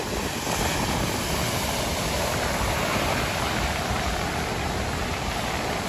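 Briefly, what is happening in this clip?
Sea surf breaking on a sandy beach, a steady wash of noise, with wind buffeting the microphone and adding a low rumble.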